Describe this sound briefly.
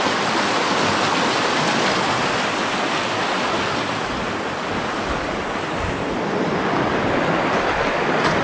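Shallow rocky stream rushing over stones close to the microphone, a steady wash of water.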